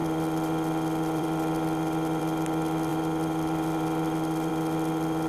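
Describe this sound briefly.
Steady electrical hum from the light aircraft's intercom audio feed while the microphones are gated off.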